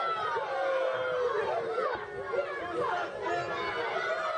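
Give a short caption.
Wrestling crowd of many children and adults shouting and cheering at once, with many high voices overlapping.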